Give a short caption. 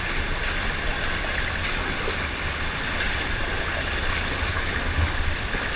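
Fast-flowing river water rushing and churning around a whitewater kayak, a steady noise with a low rumble underneath.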